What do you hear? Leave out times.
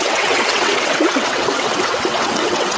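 Water running.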